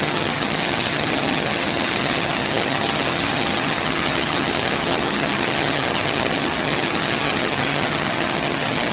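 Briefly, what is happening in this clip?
Waterfall cascading down rock faces into a pool: a steady, even rush of water.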